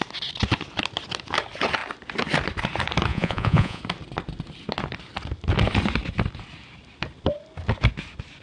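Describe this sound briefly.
A folded paper instruction sheet being unfolded and handled, crinkling and rustling in several separate bursts with quiet gaps between.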